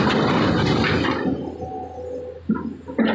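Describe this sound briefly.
Broken quarry stone rushing and rattling as an XCMG crawler excavator tips a bucketload into the steel tipper body of a Tata dump truck.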